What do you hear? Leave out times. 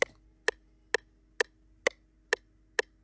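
FL Studio 20's built-in metronome clicking on every beat at 130 BPM.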